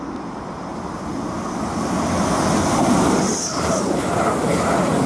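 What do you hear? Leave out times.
Passenger trains on a main line. First a train approaches with a faint steady whine.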